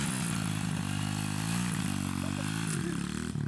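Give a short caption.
Small single-cylinder pit bike engine revved up and down repeatedly, its pitch wavering quickly.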